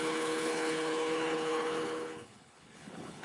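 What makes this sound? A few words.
outboard motor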